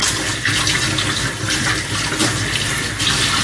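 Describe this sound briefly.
Kitchen sink tap running as hands are rinsed under it.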